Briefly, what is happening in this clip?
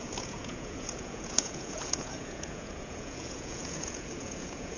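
Soft rustling and a few sharp clicks from handling a fly rod and landing net among dry leaves, over a faint steady hiss.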